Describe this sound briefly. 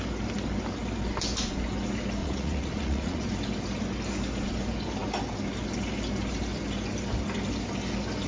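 Ripe plantain slices frying in oil in a skillet and a pan of seafood rice bubbling on a gas stove: a steady sizzle over a low steady hum.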